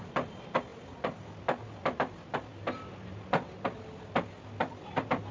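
Chalk tapping and scratching on a chalkboard while writing figures: a string of short, sharp, irregular clicks, a few per second.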